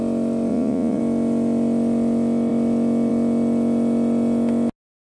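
Air-threading system of a Bernina L890 serger running: a steady pitched hum with a hiss as the air blows a looped thread through the looper tube. It stops abruptly about five seconds in.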